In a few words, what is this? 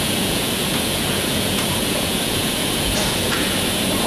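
ventilation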